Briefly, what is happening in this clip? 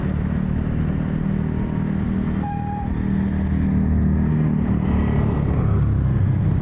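Busy street traffic heard from a moving bicycle: motorcycle and car engines running close by, a steady loud rumble throughout.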